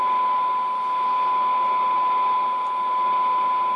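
Steady single-pitch test tone from an AM signal generator, received by a Tram D201 tube CB radio and played through its speaker over a background of receiver hiss, while its double alignment cores are peaked by ear. The tone's loudness dips slightly about a second in and again near the end.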